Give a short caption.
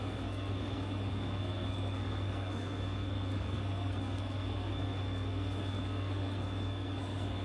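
Steady low room hum over an even hiss, with a faint high-pitched whine. There are no distinct events.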